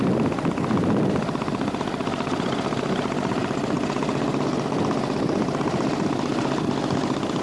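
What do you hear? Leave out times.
Motorcycle engine running steadily on the move, with a rapid, even pulsing exhaust beat, and wind rushing over the microphone.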